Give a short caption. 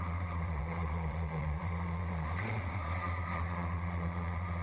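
Blade 350 QX quadcopter's motors and propellers whirring steadily at flight power, heard close-up from the camera mounted on the drone.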